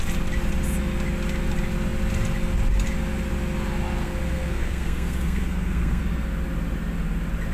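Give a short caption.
Inside a moving bus: steady engine drone and road rumble, with a faint engine hum that rises and falls gently as the bus drives on.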